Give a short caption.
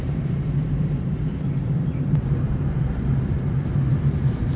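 Car running and moving: steady low engine and road rumble heard from inside the cabin.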